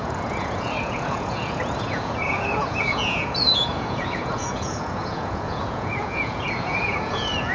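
Newly hatched swan cygnets peeping: many short, high chirps and little sliding calls scattered through, the loudest about three and a half seconds in, over a steady background hiss.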